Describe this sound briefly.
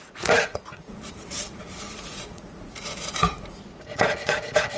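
Spaghetti and chicken simmering in a stainless steel frying pan over a steady low hum, with a spatula stirring and scraping against the pan.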